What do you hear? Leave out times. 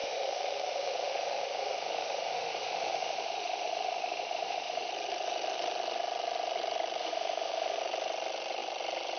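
Parkside 20V cordless jigsaw running steadily in jigsaw mode, pendulum action off, its wood-cutting blade sawing a curve through laminate flooring.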